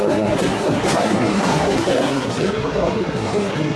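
Crowd of football supporters talking at once, a steady babble of many overlapping voices with no single speaker standing out.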